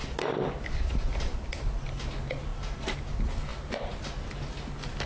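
Scattered sharp clicks and taps of a screwdriver working out the screws of a plastic 30 amp shore power receptacle and of the receptacle being handled and taken apart, over a steady low hum.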